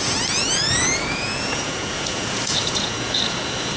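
An 80 GB Samsung IDE hard disk drive spinning up on power-on: a faint whine rises in pitch for about a second and a half, then holds steady as the platters reach speed. A click comes near the start and a sharper one about halfway through.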